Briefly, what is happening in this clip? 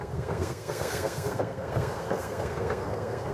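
Soviet Su-class steam locomotive (Su251-86) rolling slowly past, its wheels clicking over the rail joints with a steady hiss of steam.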